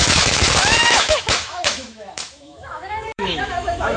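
A poothiri (flowerpot firework fountain) hissing loudly as it sprays sparks for about the first second, then dying away into a few sharp crackling pops.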